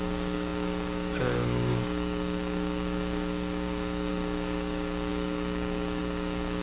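Steady electrical mains hum with many overtones from the room's sound or recording system, and a brief low vocal murmur about one and a half seconds in.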